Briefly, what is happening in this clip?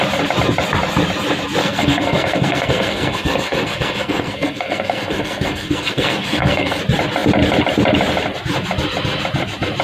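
A wrapped fingertip rubbing back and forth over drawing paper in quick short strokes, blending and smoothing pencil shading.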